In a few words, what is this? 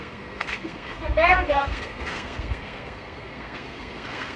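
dog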